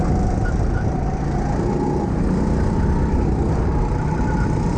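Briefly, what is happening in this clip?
Go-kart engine running hard and continuously, its note climbing and dropping as the kart accelerates and slows.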